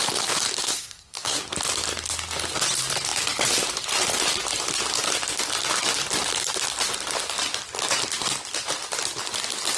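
Small clear plastic bags of round diamond-painting drills handled and rustled, a dense crinkling that stops for a moment just before a second in and then carries on.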